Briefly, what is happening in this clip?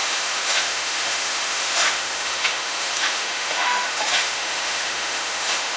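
Vegetable and soy vermicelli filling sizzling in a frying pan while it is stirred and separated, with scrapes and clicks against the pan.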